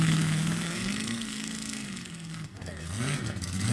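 Monster truck engine running, its pitch rising a little about a second in and then falling back to a lower note.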